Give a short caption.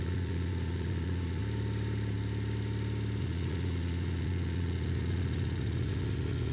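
BMW R1100GS's 1085 cc air/oil-cooled boxer twin idling steadily on its stand.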